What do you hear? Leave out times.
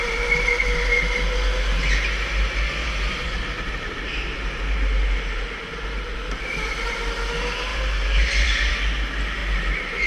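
Electric indoor rental go-kart running at speed. Its motor whine rises and falls as it accelerates and slows through the corners, over tyre and track noise. Wind buffets the onboard camera's microphone.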